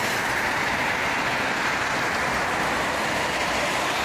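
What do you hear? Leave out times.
Steady city road traffic: a continuous hum of cars, with several vehicles passing close by one after another, each swelling and fading.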